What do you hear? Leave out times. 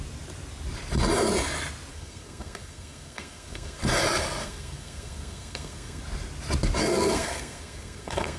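Cotton embroidery floss being pulled by hand through 14-count cross-stitch fabric.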